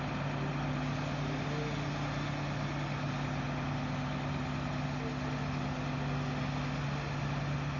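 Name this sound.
dump truck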